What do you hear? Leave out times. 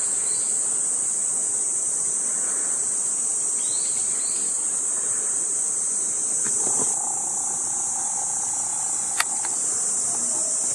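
A steady, high-pitched chorus of insects.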